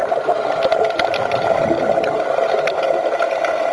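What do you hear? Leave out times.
Underwater sound heard through a camera housing.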